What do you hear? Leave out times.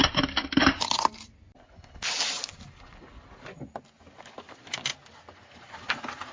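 Car tyre rolling over small plastic toy motorcycles.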